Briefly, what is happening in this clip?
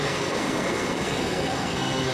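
A train moving through close by.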